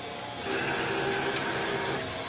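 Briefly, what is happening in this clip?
Hardinge HXL CNC lathe running a turning job on steel, its spindle and drive running with a steady rush of cutting coolant splashing over the work.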